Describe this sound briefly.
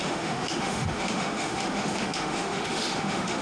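Eating by hand from steel plates: fingers working rice against the plates, with scattered small clicks and light clatter of the plates and chewing, over a steady background hiss.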